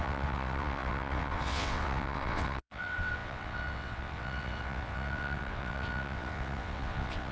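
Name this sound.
reversing alarm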